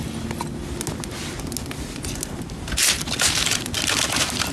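Kindling fire crackling with scattered sharp pops. About three seconds in come louder bursts of rustling and crinkling as sticks of kindling are handled and laid onto the fire.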